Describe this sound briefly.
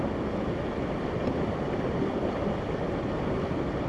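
Rocky mountain stream running over and between boulders, a steady rush of water with small cascades.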